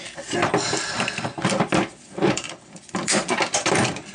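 Irregular metal knocks, clicks and clatter from hand tools working on a house fan's electric motor as it is taken apart.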